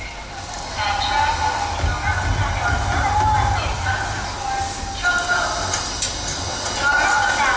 berlin, lychener straße: ausland - the city, the country & me: udo noll performs -surfing the gray line-
udo noll performs -surfing the gray line- during the evening -fields of sound, fields of light- curated by peter cusack
the city, the country & me: february 6, 2015
Berlin, Germany, 6 February 2015, 22:17